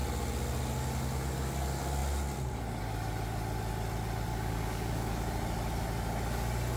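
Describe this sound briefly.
Diesel tractor engines running loud and steady under the load of a tractor pulling contest, the engine note shifting up and down a few times.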